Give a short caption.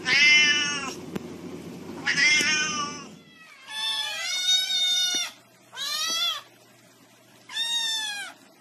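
Domestic cats meowing over and over, several cats in turn, among them a Siamese-type cat and young kittens. Each meow rises and falls in pitch.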